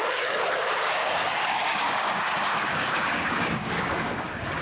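Su-27 Flanker jet running its twin AL-31F turbofan engines: a steady, broad jet noise that swells slightly around the middle and eases a little near the end.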